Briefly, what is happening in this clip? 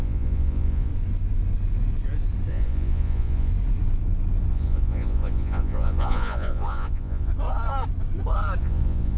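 Car driving, heard from inside the cabin: a steady low road and engine rumble.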